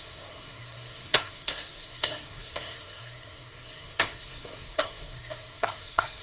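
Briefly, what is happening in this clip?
Garlic shrimp sizzling in a hot steel wok while a metal spatula stirs them, scraping and knocking against the pan about a dozen times at uneven intervals.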